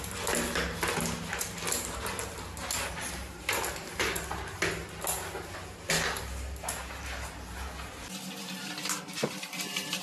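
Water splashed onto wet bathroom wall tiles to rinse them, heard as a string of separate splashes and spatters.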